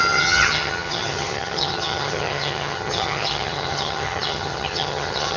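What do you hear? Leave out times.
Outdoor garden ambience with birds chirping in many short, repeated calls over a faint steady hum.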